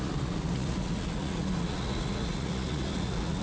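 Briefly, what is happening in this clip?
Steady engine hum and tyre and road noise inside a moving car's cabin.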